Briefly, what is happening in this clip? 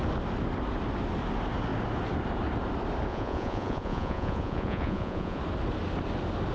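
Wind rushing over the microphone of a moving motorbike, with the bike's engine and road noise underneath, steady throughout.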